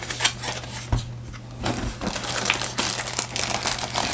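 Clear plastic bag around an HDMI cable crinkling as it is handled and slid out of a cardboard sleeve, with a few separate clicks at first. The crackling becomes dense about one and a half seconds in.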